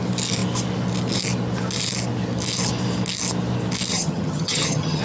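Emery board filing the tips of a white-faced capuchin monkey's fingernails: a run of short, evenly spaced rasping strokes, a little under two a second.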